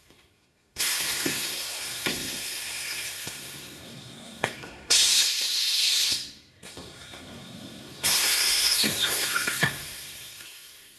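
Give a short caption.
Automatic baking-cup forming machine running.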